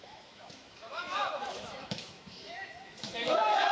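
Shouting voices of players and spectators at an outdoor football match, with a single thud about two seconds in. Near the end the voices swell suddenly into loud crowd shouting as play reaches the goalmouth.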